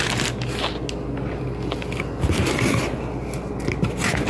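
Thin plastic bag wrapping and crumpled packing paper crackling and crinkling as hands work at the package, in scattered short crinkles and clicks, the sharpest about three seconds in and near the end.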